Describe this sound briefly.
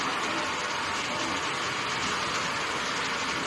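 Steady running noise of a roll laminating machine, its motor and rollers turning as printed wrap vinyl winds through.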